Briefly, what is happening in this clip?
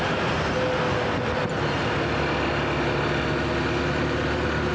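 Small motorcycle engine running under way, ridden through traffic, with road and wind noise.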